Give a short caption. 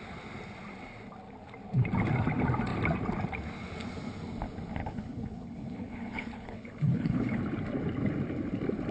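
Scuba diver breathing through a regulator, heard underwater.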